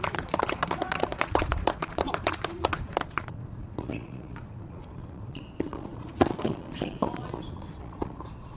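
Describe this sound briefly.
Tennis play on a hard court: sharp racket strikes on the ball, bounces and shoe steps.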